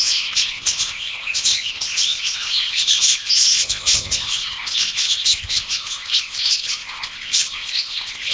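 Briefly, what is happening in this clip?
A flock of budgerigars chirping and chattering nonstop, many high-pitched calls overlapping.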